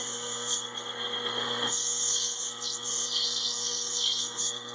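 Metal lathe running while a cutting tool turns down a Delrin plastic rod: a steady motor whine with an uneven high swishing as the tool peels off curling plastic chips.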